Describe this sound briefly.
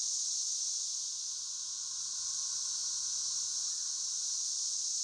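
Dense chorus of 13-year periodical cicadas.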